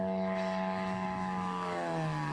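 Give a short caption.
The 450 cc engine of a 12-foot-wingspan radio-controlled P-47 Thunderbolt model running hard on a low pass.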